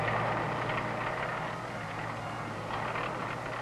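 Tracked armoured vehicles driving past, their engines running in a steady rumble with a constant low hum that starts suddenly.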